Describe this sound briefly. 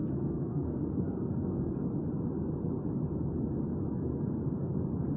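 Steady roar of a jet airliner's engines and airflow heard inside the cabin in flight, even and unchanging throughout.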